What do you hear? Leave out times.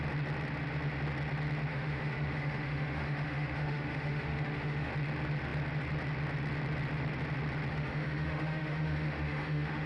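Dromida Ominus quadcopter's electric motors and propellers running steadily, a loud close-up buzz picked up by the camera riding on the craft.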